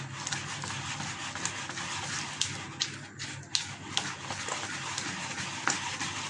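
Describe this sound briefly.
Wet gram-flour (besan) batter being stirred by hand in a plastic bowl: a continuous wet stirring sound with many small clicks.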